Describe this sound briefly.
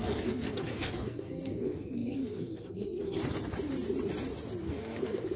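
Several domestic pigeons cooing together in a loft, their low, rolling coos overlapping continuously.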